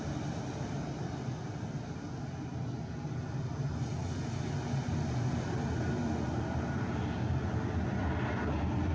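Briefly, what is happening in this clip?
Boeing 737 airliners' turbofan engines on landing approach.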